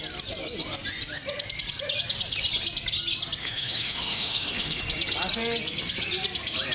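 A caged lovebird singing a long, unbroken run of rapid, high, evenly spaced chirps, with people's voices faint behind it.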